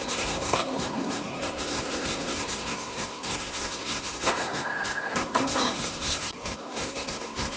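A sawmill saw rasping through a large log, a dense scraping noise full of rapid irregular clicks, with a faint steady high whine behind it.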